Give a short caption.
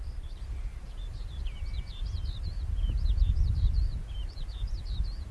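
Small songbirds singing: a steady run of quick, varied chirps and trills, over a low, uneven rumble of wind on the microphone.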